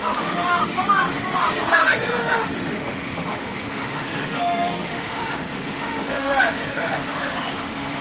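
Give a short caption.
Portable fire pump engine running steadily, with people shouting and cheering over it.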